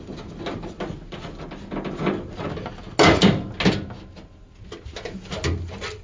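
Screwdriver clicking against screws on a washing machine's metal cabinet, then knocks and rattles as the sheet-metal front panel is pulled off. The loudest knock comes about three seconds in.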